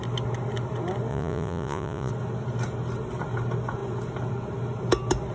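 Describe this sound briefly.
Kitchen handling sounds at a blender jar.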